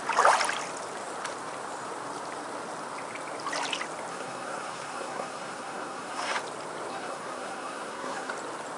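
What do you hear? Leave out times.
Water gently lapping and splashing.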